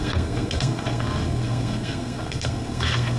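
A few scattered, sharp clicks and taps at a computer's mouse and keyboard, over a steady low hum.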